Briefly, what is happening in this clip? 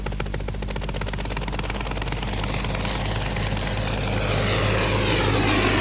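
Early propeller aeroplane's piston engine running with a fast, rapid-firing clatter.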